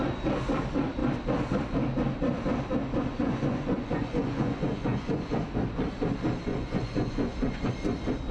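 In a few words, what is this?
steam locomotive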